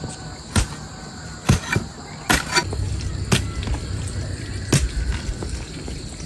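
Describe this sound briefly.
Hand chopping with a blade.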